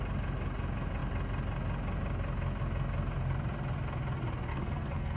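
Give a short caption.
Matbro telehandler's diesel engine running steadily, its note shifting now and then as the machine moves.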